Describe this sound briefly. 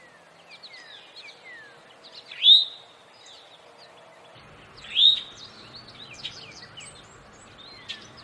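Male eastern towhee giving its alarm call.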